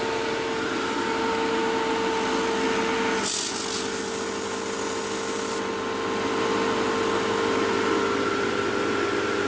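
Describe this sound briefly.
Fieldpiece MR45 refrigerant recovery machine running steadily just after start-up, a constant motor hum and whine while it recovers refrigerant from the freezer.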